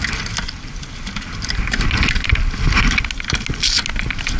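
Gloved hands rummaging in a small fabric bag: rustling with a scatter of small clicks and taps, busier from about one and a half seconds in.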